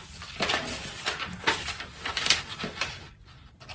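Paper sewing pattern being handled and cut with scissors: irregular rustles and short snips, dropping away briefly near the end.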